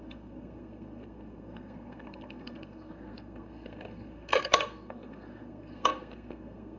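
Light metallic clicking of a hand wrench backing a bolt out of a cast MerCruiser gimbal housing, then two sharp metal clanks about four and a half and six seconds in as the bolt and tool knock against the housing.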